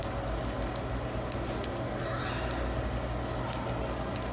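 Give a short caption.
Metal knitting needles giving light, irregular clicks as a row of knit stitches is worked, over a faint steady hum.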